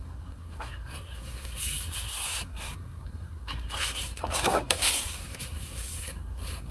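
Large paper pages of an oversized hardcover book being turned by hand: several rustling swishes of paper, the loudest about halfway through, over a steady low hum.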